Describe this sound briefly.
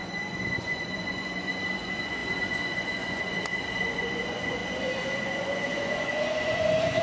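London Overground Class 378 electric multiple unit pulling away, its traction motors whining steadily upward in pitch as it gathers speed.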